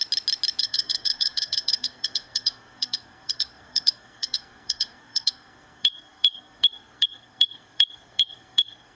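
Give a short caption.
Multiplex RC transmitter's telemetry alarm beeping, its pitch and rate changing with the measured speed against a set reference speed.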